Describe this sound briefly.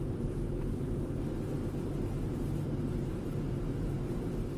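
Steady low drone of a car's engine and tyres, heard from inside the cabin while driving on a snow-covered road.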